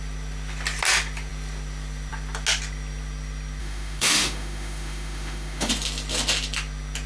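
SMK XS20 .177 air rifle being worked and fired: sharp mechanical clacks as the action is cocked and loaded, then a single sharp shot about three and a half seconds in, the loudest sound, followed by a run of small clicks and another clack as it is readied again.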